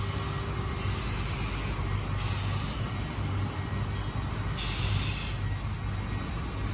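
Steady hum of glass processing line machinery running, with three short hisses of compressed air being released.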